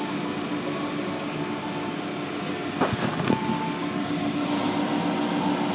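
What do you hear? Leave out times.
Automatic car wash machinery running in the wash bay, heard through the glass of a viewing window: a steady motor or pump hum under the hiss of water spraying.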